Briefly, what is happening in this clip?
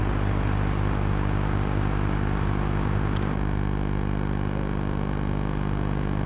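Diesel engines of heavy earthmoving machines, a large hydraulic excavator among them, running steadily with a low, even hum.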